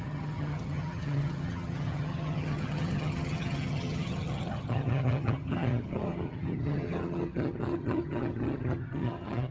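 Drift car engines running hard at high revs, then revving up and down rapidly through the second half. The sound cuts off suddenly near the end.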